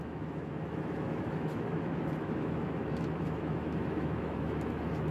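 Steady cabin noise of a jet airliner in flight: engine and rushing airflow heard from inside the cabin beside the engine, with a low steady hum under it.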